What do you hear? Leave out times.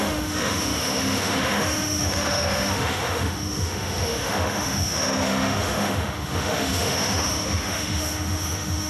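Radio-controlled model helicopter in flight.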